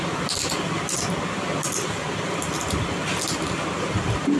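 Mouth sounds of eating by hand: a handful of short, wet clicks and smacks of chewing and licking the fingers, with a brief low sound near the end.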